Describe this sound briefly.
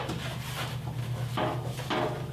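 Jeep Cherokee XJ body being shoved sideways by hand to center the front axle with the track bar removed: irregular knocks and creaks as the body rocks on its suspension, with a few short vocal sounds, over a steady low hum.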